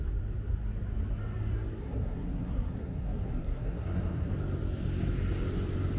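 An engine running steadily with a low rumble. A hiss rises over it near the end.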